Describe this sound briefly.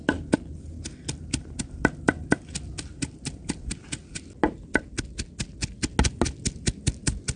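Kitchen knife chopping onions on a wooden cutting board.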